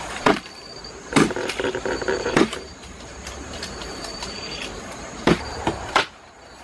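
A series of sharp knocks, five at uneven spacing, over a faint steady high background tone.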